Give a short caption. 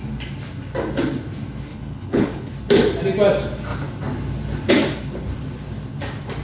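Plastic honey pails being handled at a filling tap, with a few sudden knocks.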